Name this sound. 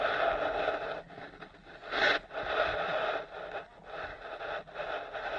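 baby crawling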